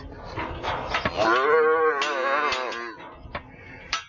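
A calf bawls once, a long call of about two seconds that rises and then falls in pitch, with a few sharp knocks around it.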